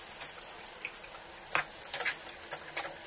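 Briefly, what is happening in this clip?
Metal spoon clicking and scraping against a nonstick pan while a thick, dough-like chana dal halwa with dry fruits is stirred and roasted.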